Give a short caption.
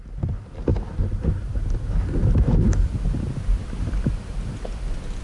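Wind buffeting the microphone of a helmet-mounted GoPro as a mountain bike rolls along an asphalt path, a low, gusty rumble.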